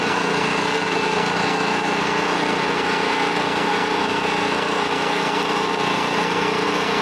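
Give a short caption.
Small petrol engine of a firefighters' hydraulic rescue-tool power unit running steadily at a constant speed.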